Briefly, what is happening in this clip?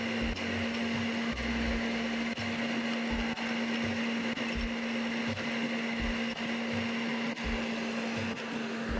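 Electric stand mixer running steadily on low speed, its beaters whisking a liquid berry mousse mixture in a stainless steel bowl: a constant motor hum with a higher whine.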